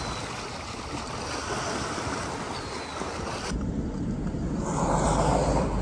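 Wind and lake waves: a steady wash of outdoor noise. About halfway through it changes abruptly to another stretch with a heavy low rumble of wind on the microphone.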